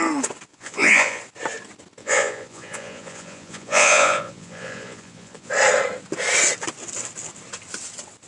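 A bouldering climber's forceful breaths and effort grunts while he pulls through moves on a steep overhang, six sharp exhalations with short gaps between. The first has a brief falling grunt in it, the loudest comes about half a second in, and a longer one comes about three and a half seconds in.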